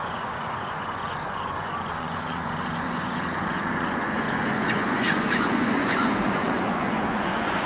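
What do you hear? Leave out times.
Distant diesel freight locomotives rumbling as a long freight train rolls slowly downgrade.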